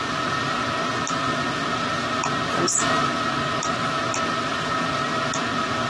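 About six sharp, isolated computer mouse clicks, spaced unevenly half a second to a second apart, over near silence with a faint steady hum.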